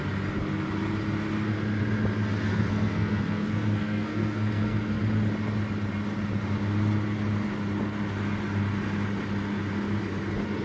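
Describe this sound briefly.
Snowmobile engine running at a steady cruising speed, heard from the rider's seat, over a steady rushing noise.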